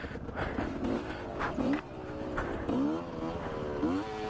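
MXF enduro dirt bike's engine revving in short throttle bursts, its pitch rising sharply three times, about two, three and four seconds in, with scattered knocks from the bike over rough ground.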